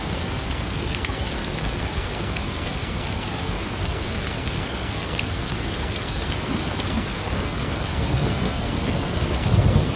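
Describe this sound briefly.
Thunderstorm: steady rain falling.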